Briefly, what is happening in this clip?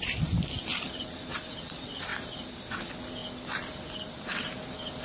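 Crickets chirping steadily.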